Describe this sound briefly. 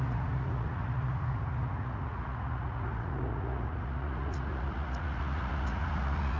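Steady low drone of highway traffic.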